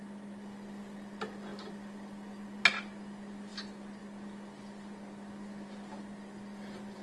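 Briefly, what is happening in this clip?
A knife slicing raw flounder on a cutting board.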